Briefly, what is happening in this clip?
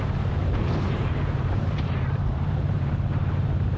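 Motorcycle engine running steadily at road speed under heavy wind noise on the microphone.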